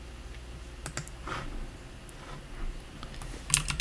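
A few faint, isolated clicks of computer keys being pressed, with a somewhat louder click near the end.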